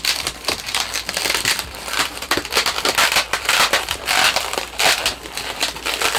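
Inflated latex twisting balloons being twisted and rubbed against each other and the hands, a dense, irregular run of short rubbing and crackling noises.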